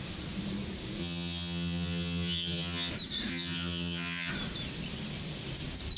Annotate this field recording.
Birds calling close and from a distance. Zoom H2N